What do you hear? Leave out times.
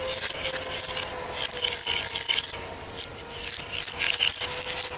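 Aerosol can of acrylic enamel spray paint hissing in many short bursts as strokes are sprayed onto paper. A faint steady hum runs underneath.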